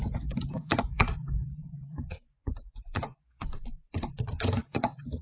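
Typing on a computer keyboard: quick runs of keystrokes with a brief pause about two seconds in.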